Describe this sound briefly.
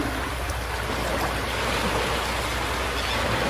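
Small waves breaking and washing up a beach.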